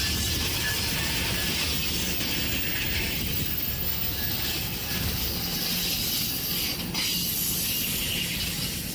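Amtrak single-level passenger cars rolling past close by as the train pulls into the station: a steady rumble and hiss of steel wheels on rail.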